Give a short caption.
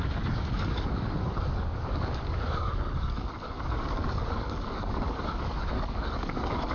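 Wind rushing over the microphone and a mountain bike rattling and clattering over rough ground at speed on a downhill descent.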